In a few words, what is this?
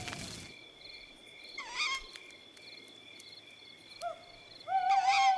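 night forest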